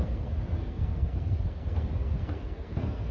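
Low, fluctuating rumble of wind-like handling noise on a handheld camera's microphone as it is carried around a parked car, with a couple of faint knocks.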